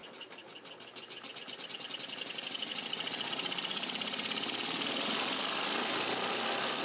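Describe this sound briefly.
Homemade hybrid-uniflow piston steam engine running on compressed air. It starts with slow, light ticking.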